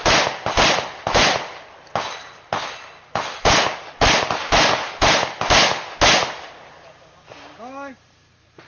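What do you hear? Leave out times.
Pistol shots fired in fast strings.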